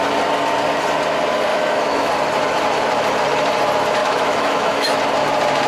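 Kubota 75-horsepower tractor's diesel engine running steadily, heard from inside the cab, with one short click about four and a half seconds in.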